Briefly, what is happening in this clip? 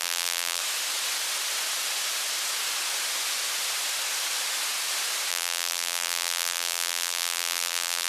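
Waterfall pouring over rock ledges into a shallow pool: a loud, steady, even rushing hiss, bright and with almost no low rumble.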